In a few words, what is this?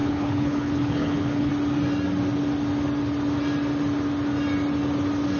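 air conditioning cart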